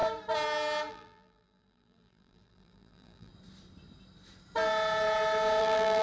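WDP4 diesel locomotive's horn sounding: two short toots right at the start, then one long steady blast from about four and a half seconds in. Between them, the low rumble of the approaching train grows.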